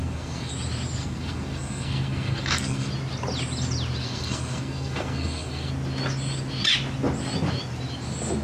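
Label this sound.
birds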